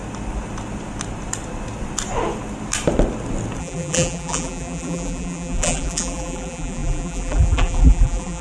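Sharp little clicks and taps of a screwdriver working the terminal screws of a plastic wall socket, coming irregularly a second or so apart. A duller low handling rumble comes near the end.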